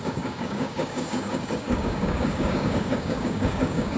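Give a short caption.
Saddle-tank steam locomotive approaching under power, its exhaust chuffing in a steady rhythm and getting louder as it nears.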